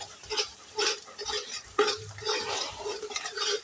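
Metal spatula scraping and stirring thick masala paste around a metal kadhai as it fries in oil, in repeated strokes about two to three a second.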